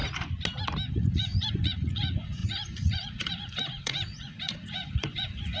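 White-breasted waterhens (koa/kuak) calling, a steady run of repeated 'kuak' notes, several a second, with a few sharp clicks, the loudest about half a second in.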